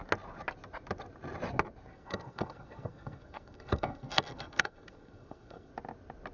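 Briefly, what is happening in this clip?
Claw hammer prying nails out of a soffit panel: irregular knocks, clinks and scrapes of the hammer head against the trim.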